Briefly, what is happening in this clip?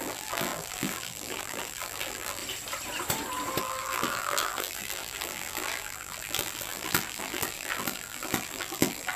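Chickens clucking now and then over a steady background hiss, with scattered sharp clicks and knocks.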